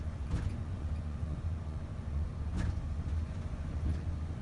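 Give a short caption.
Greyhound coach on the move: a steady low engine and road rumble.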